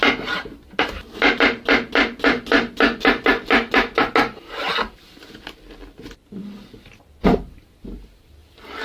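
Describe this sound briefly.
Chef's knife slicing a zucchini into rounds on a bamboo cutting board.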